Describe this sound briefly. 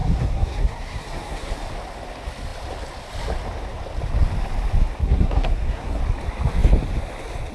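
Wind buffeting the microphone and water rushing past the hulls of a sailing catamaran under way, a steady rumble and wash heard from the bow netting.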